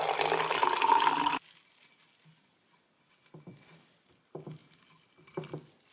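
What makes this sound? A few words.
water tap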